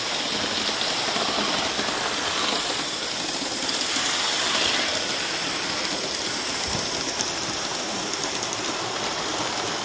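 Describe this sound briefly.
Live-steam Gauge 1 model steam locomotives running, with a steady rushing hiss of escaping steam.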